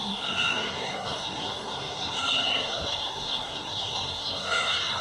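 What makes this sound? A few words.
cat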